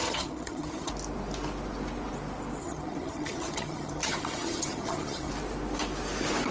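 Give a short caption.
Plastic clicks, taps and rustles of hands working inside an Epson TX121 inkjet printer, pressing an adhesive cable clip onto its inner wall to hold the ink tubes.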